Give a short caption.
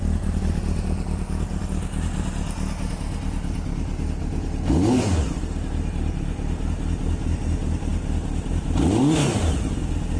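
1997 Honda CBR600F3's inline-four engine idling through an aftermarket silencer, choke now off.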